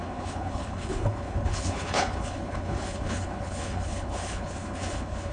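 A pen scratching across paper in a run of quick drawing strokes, with a single sharp tap about one and a half seconds in.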